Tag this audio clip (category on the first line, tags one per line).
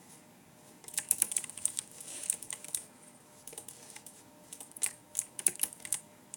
Sound effects > Other mechanisms, engines, machines
Gamer
Keyboard